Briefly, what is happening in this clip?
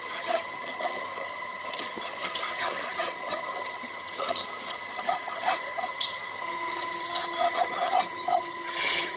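Scattered knocks and rubbing on wood during food preparation.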